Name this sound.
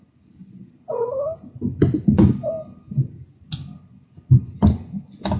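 cat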